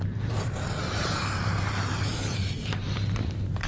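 Template Studio's gray cutting blade drawn along the acrylic circle guide, slicing through kraft poster board: a continuous scratchy scraping for about two and a half seconds, then a couple of sharp clicks near the end.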